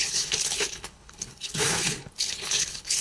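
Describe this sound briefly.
Hands squeezing, scooping and sprinkling crushed chalk powder.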